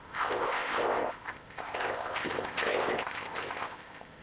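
Canoe paddle strokes splashing in the water: two surges of splashing about two and a half seconds apart, the second the louder.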